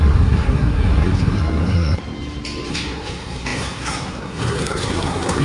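Water swirling and splashing in a nail-salon pedicure foot basin, a quiet steady hiss with small splashes. It follows a louder low rumble that cuts off abruptly a little over one and a half seconds in.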